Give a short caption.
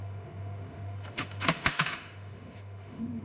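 Sharp metallic clicks and clinks of hand tools being picked up and handled against a hydraulic pump and a steel workbench.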